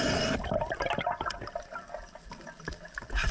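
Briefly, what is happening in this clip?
Scuba diver breathing through an Atomic regulator underwater.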